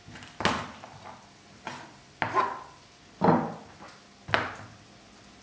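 About five sharp knocks and cracks, spaced roughly a second apart, as a raw whole chicken is jointed with a chef's knife on a plastic cutting board: the knife and the pieces striking the board, and the bones being broken.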